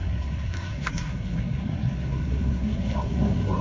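Steady low background rumble with no distinct events, with a faint voice near the end.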